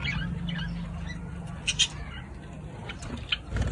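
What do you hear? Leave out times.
Budgerigars chirping and chattering in quick, short, high notes.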